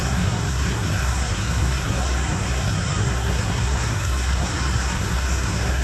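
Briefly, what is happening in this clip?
Ferry's engine running steadily aboard the boat, a loud low drone mixed with the rush of water and wind, broken by a few short dropouts.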